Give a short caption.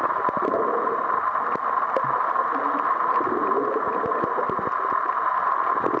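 Steady gurgling, rushing water noise with many small scattered clicks throughout.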